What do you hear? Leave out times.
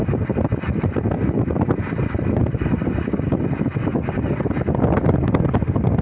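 Loud, steady wind buffeting the microphone of a moving vehicle, mixed with the vehicle's road noise.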